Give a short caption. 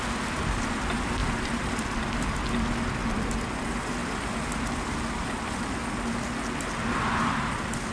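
Steady rushing noise of a bicycle in motion, its tyres rolling and air rushing past, with scattered small clicks and rattles.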